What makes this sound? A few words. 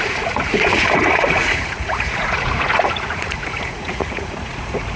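fish splashing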